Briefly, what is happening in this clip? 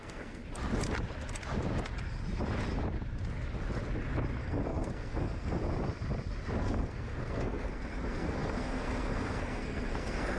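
Mountain bike descending a dirt trail at speed: wind buffeting the microphone, with tyre noise on the dirt and many small knocks and rattles from the bike over bumps.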